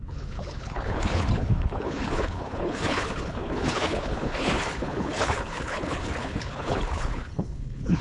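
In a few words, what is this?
water splashing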